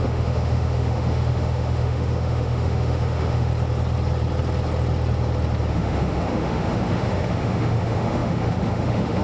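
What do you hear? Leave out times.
Cessna 172's four-cylinder piston engine and propeller running steadily while taxiing, heard from inside the cabin.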